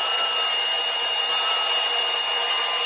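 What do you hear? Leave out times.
Table saw running with a steady high-pitched whine, its pitch dipping again and again as the blade cuts through a board fed by hand.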